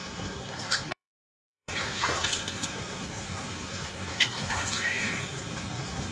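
Milk squirting in spurts from a cow's teats into a metal pot during hand milking, with a few sharp splashes. A bird gives one short call about four and a half seconds in. The sound drops out completely for a moment about half a second in.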